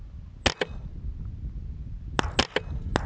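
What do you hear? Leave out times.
.22 rimfire rifles firing a rapid, uneven string of shots, more than a dozen sharp cracks, some close and loud and some fainter, often two in quick succession, at a running rabbit.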